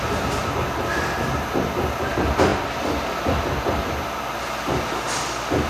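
Screen printing press machinery running: a steady mechanical rumble with a sharp clank a little before halfway and a few knocks near the end.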